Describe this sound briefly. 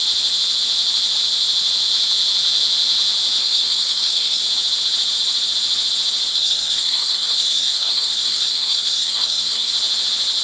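Crickets calling in a dense, continuous high-pitched chorus, with faint rain beneath.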